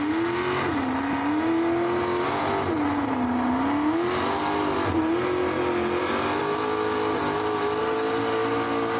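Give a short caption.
Supercharged engine of a Ford pickup pulling truck at full throttle, dragging a pull sled.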